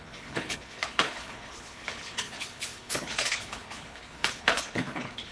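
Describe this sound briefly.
Irregular rustling, crinkling and light tapping as a self-adhesive closed-cell foam liner sheet is handled and pressed by hand onto the underside of a car's trunk lid.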